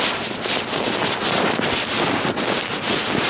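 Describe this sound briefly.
Gloved hands rubbing close to the microphone, a continuous run of soft crackly friction strokes, as ointment is massaged onto the neck.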